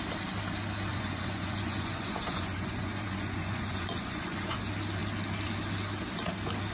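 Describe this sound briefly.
Food sizzling steadily in a frying pan over a low steady hum, with a few light clicks.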